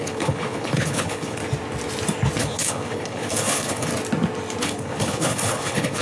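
Scattered light knocks, taps and scrapes of a box cutter and hands working on a cardboard box, with one louder knock about a second in and a short scraping hiss a little past the middle.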